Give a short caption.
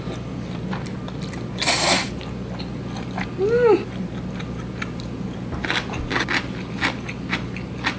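A person eating instant black bean noodles.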